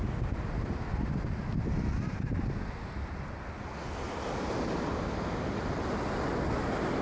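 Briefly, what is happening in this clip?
Surf breaking and washing up a sandy beach.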